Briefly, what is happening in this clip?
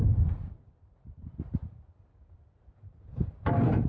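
Hammer driving a sharpened wooden stake into the ground.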